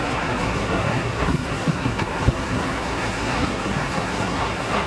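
JCB Hydradig wheeled excavator's diesel engine running steadily under load as the hydraulics work the arm, with a few dull knocks around the middle.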